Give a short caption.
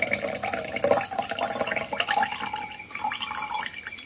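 Water with suspended azurite pigment poured from one glass jar into another, splashing into the liquid already there.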